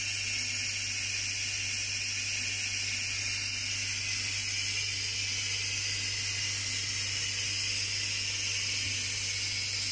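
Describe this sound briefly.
Electric pressure cooker's steam-release valve venting in a loud, steady hiss: a quick release of pressure after 15 minutes of pressure cooking.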